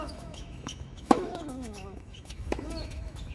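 Tennis rally: a racket striking the ball back and forth. There are two loud, sharp hits from the near player, about 1.2 s in and just before the end, and fainter hits from the far side at the start and about 2.5 s in. Each hit is followed by a short sound that falls in pitch.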